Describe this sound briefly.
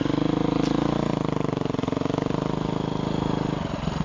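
Dirt bike engine running while riding a trail, its revs rising and falling with the throttle.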